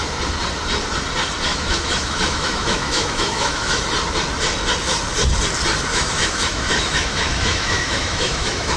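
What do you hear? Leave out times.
Steam locomotive working a train at a distance: a hissing, steady rhythm of exhaust beats.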